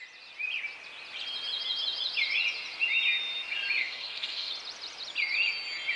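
Several songbirds singing at once, a mix of repeated chirps, whistled notes and trills over a faint steady hiss, fading in at the start.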